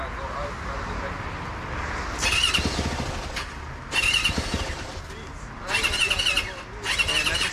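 A motorcycle engine sounding in four short bursts, each under a second, over a steady low rumble.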